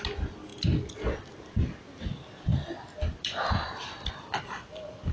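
Hard plastic clicks and knocks, at irregular intervals, from a Transformers Titans Return Alpha Trion figure being twisted through its transformation by hand. A short rustle about three seconds in.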